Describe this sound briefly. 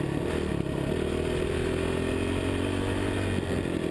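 Dirt bike engine running under way, its pitch rising and falling again and again as the throttle is worked and gears change.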